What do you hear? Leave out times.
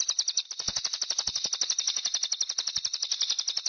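Cililin songbird singing a fast, high-pitched trill of chips in two long bouts.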